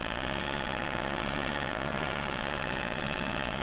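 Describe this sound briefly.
Compact tractor's engine running steadily as it drives through brush, heard close up from the operator's seat.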